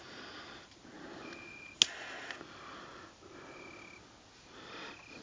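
Close, audible breathing through the nose, a breath about every second and a half, several with a faint thin whistle, and one sharp click about one and a half seconds in.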